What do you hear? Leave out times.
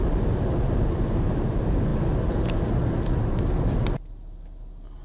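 Steady road and engine noise inside a car cruising at motorway speed.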